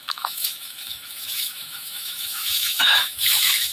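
A couple of light clicks as eggs are set down among others in a wicker basket, then dry straw and grass rustling and crunching under footsteps in flip-flops from about three seconds in.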